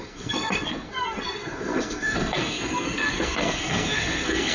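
Strasburg Rail Road wooden passenger coaches rolling past, their wheels knocking irregularly over the rail joints.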